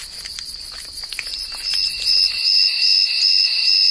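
Crickets chirping in a high, evenly pulsing trill that grows louder after about two seconds, with a few faint clicks in the first two seconds.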